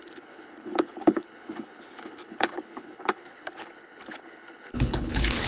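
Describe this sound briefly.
Double-sided tape being handled on a wooden board: soft scattered clicks and rustles as strips are laid and pressed down.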